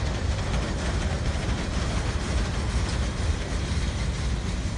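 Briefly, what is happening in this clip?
Freight train of hopper cars rolling past close by: a steady heavy rumble of steel wheels on rail with clickety-clack over the rail joints.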